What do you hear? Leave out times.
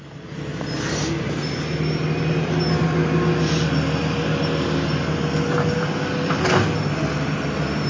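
Heavy road-milling and paving machinery running steadily.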